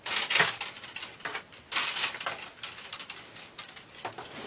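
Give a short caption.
Willow rods rustling, creaking and clicking against each other as a weaver is worked in and out between the stakes of a hand-woven willow basket.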